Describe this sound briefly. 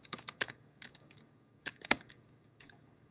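Computer keyboard keystrokes.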